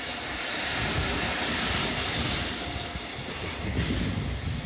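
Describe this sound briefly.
Container freight train wagons rolling past at speed, a continuous rumble of steel wheels on rail with repeated clacking as the wheels cross the rail joints.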